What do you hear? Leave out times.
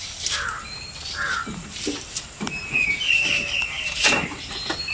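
A rabbit chewing fresh pennywort leaves, heard as faint crisp crunching clicks, with birds calling and chirping in the background.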